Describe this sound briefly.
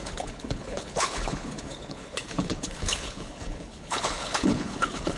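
Badminton rally.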